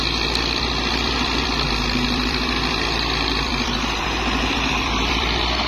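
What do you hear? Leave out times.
Belarus tractor's diesel engine running steadily under load as it drags a disc harrow through dry soil, its pump freshly redone.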